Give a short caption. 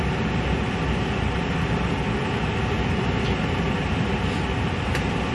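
Steady low rumble of a car's road and engine noise heard inside the cabin while driving.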